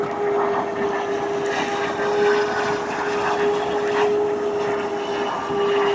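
A motor drones steadily, holding one pitch.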